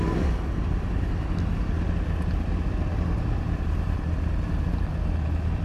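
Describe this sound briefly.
Sport motorcycle engine pulling away and accelerating.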